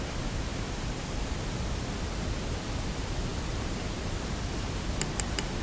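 Steady hiss of background room noise, then a quick run of five or six light, sharp clicks in the last second.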